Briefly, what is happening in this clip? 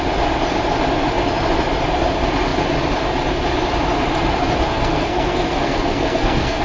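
Cab of an ER2 electric multiple unit running along the line: steady running noise of wheels on the rails.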